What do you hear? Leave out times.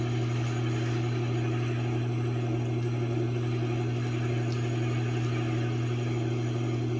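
Tormek T8 sharpener running: a steady, even motor hum as its leather honing wheel turns and an axe head's edge is stropped against it.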